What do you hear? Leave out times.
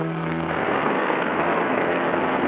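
HobbyZone Super Cub's brushed electric motor and propeller whining steadily, picked up close by the plane's onboard camera over a constant hiss. The pitch drops and climbs back several times as the throttle is eased and opened, ending on a steady, higher note.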